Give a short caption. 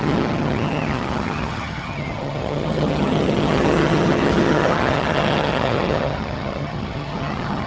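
Small waves breaking on a sandy beach, with wind buffeting the microphone.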